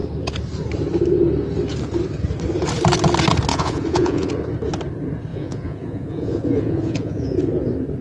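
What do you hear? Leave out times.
Domestic pigeons cooing continuously, a low rolling warble.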